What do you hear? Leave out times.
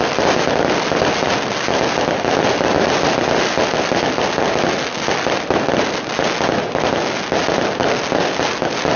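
Aerial fireworks bursting overhead with dense, rapid crackling pops from glittering crackle stars.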